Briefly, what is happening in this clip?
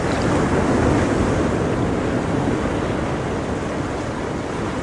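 Ocean surf washing on a shore.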